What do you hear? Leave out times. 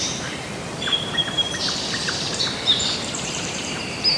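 Several birds chirping and trilling over a steady hiss.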